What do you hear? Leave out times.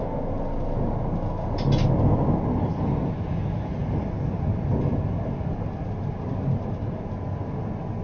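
Tram running along its track, heard from on board: a steady rumble of wheels on rail with a thin electric whine that rises and falls in pitch as it changes speed, and a few light clicks.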